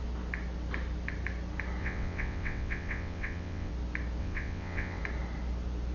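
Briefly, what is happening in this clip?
Key-press clicks from a Samsung Galaxy smartphone's on-screen keyboard as someone types.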